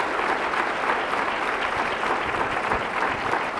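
A conference audience clapping steadily, thanking the speakers at the end of a panel.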